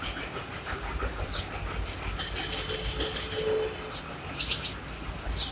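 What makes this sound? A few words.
bird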